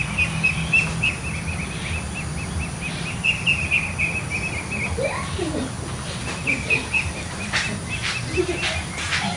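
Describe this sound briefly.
Outdoor ambience: a high, rapidly pulsing chirping that goes on in long runs with short breaks, over a steady low rumble, with a few brief low gliding calls.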